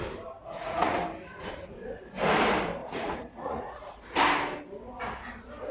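Men's voices talking and calling out in a large, echoing room, with two louder noisy bursts, one about two and a half seconds in and one about four and a half seconds in.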